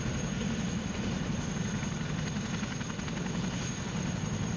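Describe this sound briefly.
Boeing CH-47 Chinook tandem-rotor helicopter running on the ground, rotors turning: a loud, steady rapid blade chop with a constant high turbine whine over it.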